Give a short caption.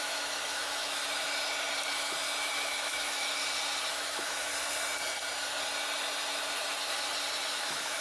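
Handheld heat gun blowing steadily with a constant motor hum while it shrinks a plastic shrink band onto a bar of soap.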